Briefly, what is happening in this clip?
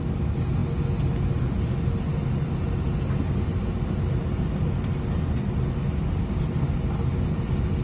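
Steady cabin noise inside an Airbus A320 on the ground: an even low rumble with a few steady humming tones over it.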